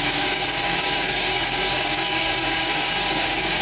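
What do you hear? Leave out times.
Cordless drill running steadily under load, boring a pilot hole through the sheet metal of a Honda Accord's trunk lid.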